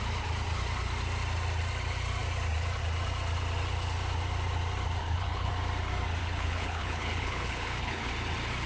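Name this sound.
motorcycle engine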